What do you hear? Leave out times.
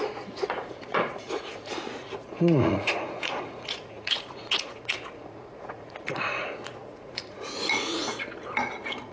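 Metal spoon clinking and scraping against a ceramic bowl in many short, sharp clicks as food is mixed and scooped, with some chewing.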